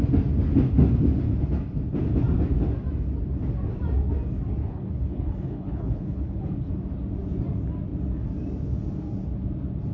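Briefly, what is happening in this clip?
Inside an EDI Comeng electric train running at speed, with a steady rumble of wheels on rail, a constant hum from the traction motors, and repeated clicks and clacks as the wheels cross joints and points.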